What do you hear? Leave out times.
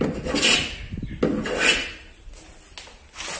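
Small hand plane trimming the overhanging edge of a high-pressure laminate (Formica) sheet flush with the counter, cutting the excess laminate.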